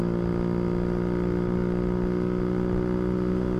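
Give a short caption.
Automatic scooter's engine running at a steady cruising speed, its pitch holding nearly constant, with a low wind rumble on the helmet-mounted microphone underneath.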